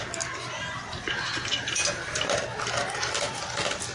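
A dog eating dry kibble from a metal bowl: irregular crunching as it chews the kibble, with sharp clicks of the pieces against the metal bowl.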